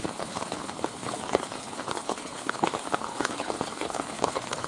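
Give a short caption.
Steady rain falling, with a constant hiss and many close raindrop ticks and taps on surfaces.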